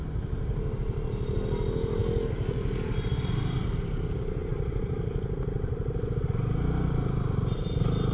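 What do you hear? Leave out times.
Yamaha R15 V3's single-cylinder engine running steadily while the motorcycle is ridden at low speed.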